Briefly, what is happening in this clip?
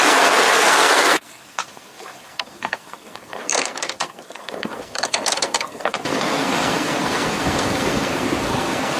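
Water and wind noise aboard a sailing yacht in a squall, with scattered clicks and knocks.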